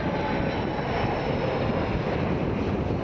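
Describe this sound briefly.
Boeing 747-400's four turbofan engines passing low overhead at approach power on final approach to land: a loud, steady rush of jet noise with a faint high whine drifting slightly down in pitch.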